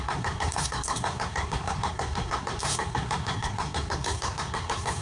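Rapid, even clicking, about eight to nine clicks a second, over a low steady hum, from the high-voltage apparatus pulsing a Lenard ray tube.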